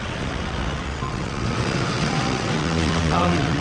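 Steady road traffic noise, a continuous rumble of passing cars and buses that swells a little after the middle.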